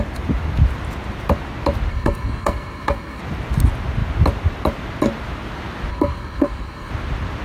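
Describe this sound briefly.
Wood being chopped.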